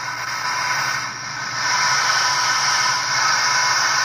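1964 Arvin eight-transistor AM pocket radio just switched on, giving a steady hiss of static with a faint electrical buzz from its small speaker, no station tuned in. It gets louder about two seconds in.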